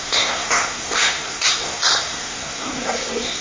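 Slow, deliberate handclapping: six sharp claps at a steady pace of about two a second, stopping about two seconds in. A faint voice follows near the end.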